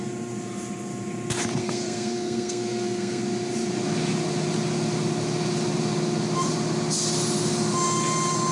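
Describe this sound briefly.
Automatic car wash running, heard from inside the car: machinery humming with several steady tones over the hiss of spraying water.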